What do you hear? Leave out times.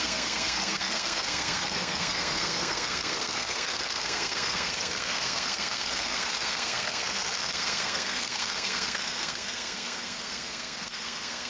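O-scale three-rail toy train running on the layout track.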